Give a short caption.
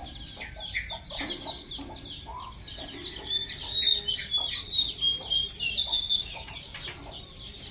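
Common iora (cipoh) calling from its cage with short rapid trills and rising whistles.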